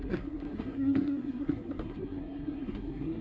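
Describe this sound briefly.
Bicycle in motion on a ride: a steady low hum with scattered light rattling clicks.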